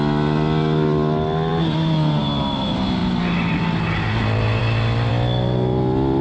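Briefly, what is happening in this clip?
Pit bike's single-cylinder four-stroke engine at racing pace, heard from on board.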